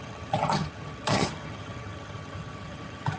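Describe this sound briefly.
Typing on a computer keyboard.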